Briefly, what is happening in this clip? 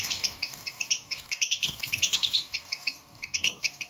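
European goldfinches twittering: rapid, nearly unbroken runs of high chirps. These are the contact calls goldfinches use to call to one another, known to set other goldfinches singing.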